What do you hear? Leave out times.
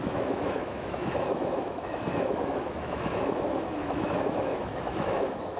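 A Pendolino high-speed electric train passing close by at speed: a steady loud rush of wheels on rail and air.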